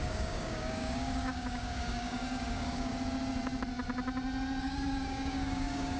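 Motor and propeller of a remote-controlled aircraft, heard from its own onboard camera: a steady whine that steps up in pitch about a second in and wavers a little as it flies, over wind rushing past the microphone. A short run of rapid rattling clicks comes around four seconds in.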